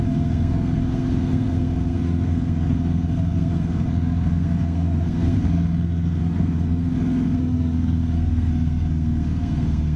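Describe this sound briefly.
Piper Warrior III's four-cylinder Lycoming engine and propeller droning steadily.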